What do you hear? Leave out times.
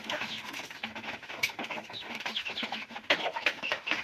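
A flock of young chickens clucking and peeping while feeding, with a steady patter of quick beak pecks on the feed tray and concrete floor.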